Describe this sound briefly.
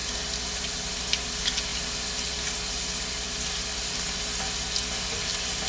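Raw grass-fed beef burger patty frying in its own fat in a non-stick pan: a faint, steady sizzle.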